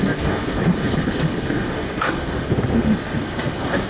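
Indistinct murmur of students talking among themselves in a lecture hall, with one sharp click about two seconds in.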